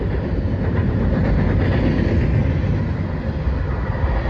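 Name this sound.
freight train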